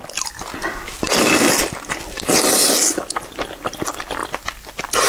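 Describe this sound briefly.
Noodles slurped loudly in about eight long sucking bursts, with wet chewing between them.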